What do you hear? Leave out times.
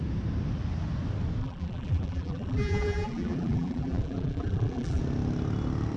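City traffic: bus and car engines running and pulling away past the crossing.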